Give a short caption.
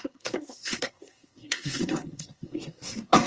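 Trading cards being handled: an irregular string of short clicks, snaps and rustles as cards are pulled and flipped through.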